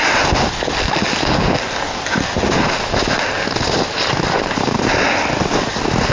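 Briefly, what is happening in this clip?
Footsteps crunching through deep snow at a walking pace, a string of soft irregular crunches.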